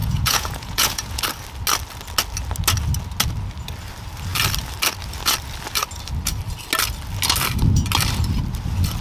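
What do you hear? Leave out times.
Weeds and grass pulled by hand from dry, stony soil.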